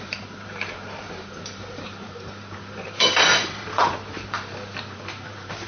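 Cutlery and dishes clinking, with small scattered clicks and one loud clatter about three seconds in, followed by a smaller knock a second later.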